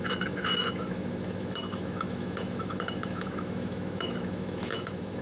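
Metal screwdriver clinking and scraping against the inside of a glass jar while scooping out thick ABS sludge: about half a dozen sharp clinks, spread unevenly over a few seconds.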